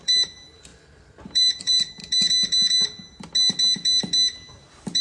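Cosori air fryer's touch control panel beeping with each button press as the cook time is set, short high beeps in quick runs of about three to four a second, each with a soft fingertip tap.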